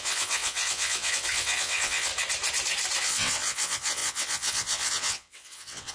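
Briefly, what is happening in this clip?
Hand sanding of a sword's metal knuckle guard and hilt with 120-grit aluminum oxide abrasive cloth: fast back-and-forth rubbing strokes of grit on metal.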